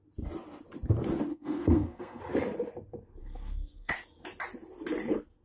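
A cardboard hair-dryer box being opened and the dryer pulled out: irregular rustling and scraping of cardboard and plastic, with a couple of sharp knocks near the end.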